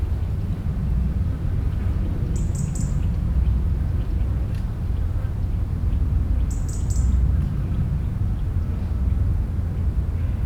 Heessener Wald, Hamm, Germany - in the forest under heat wave
Resting on a bench in the forest. The huge building site at the clinic can be heard. Above the tree tops a burning heat of some 40 degrees. Down here it’s quite pleasant. Yet yellow leaves are dropping all around as if it was autumn...